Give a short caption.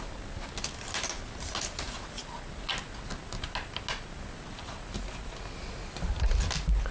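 Small plastic Lego bricks clicking and being snapped together by hand: irregular sharp clicks.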